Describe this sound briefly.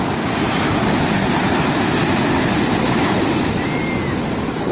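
Ocean surf breaking on a sandy shore.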